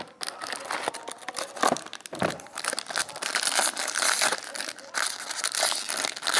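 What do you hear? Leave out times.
Foil-lined wrapper of a trading-card pack crinkling as it is handled and torn open.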